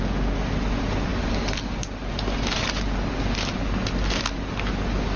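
A steady low rumble and hum underneath, with a cluster of short, crisp rustles and clicks about one and a half to four and a half seconds in, like plastic sheeting being brushed and handled.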